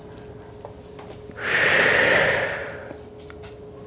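One audible exhale by a person, a smooth rush of breath about a second and a half long that begins about one and a half seconds in and fades out.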